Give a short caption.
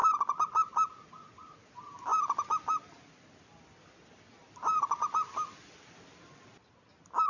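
Zebra dove (perkutut) singing.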